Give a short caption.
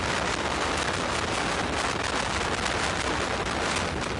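Steady wind rush buffeting the microphone of a motorcycle riding at speed, with the vehicle's running noise underneath.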